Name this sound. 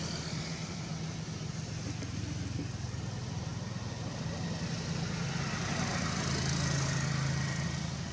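motor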